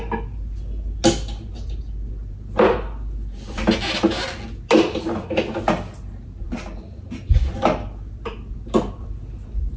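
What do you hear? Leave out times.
Scattered knocks, clicks and clatter of objects being handled and set down while unpacking.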